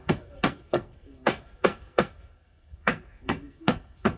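Hammer blows on wooden boards, a steady run of sharp strikes about three a second with a short pause near the middle.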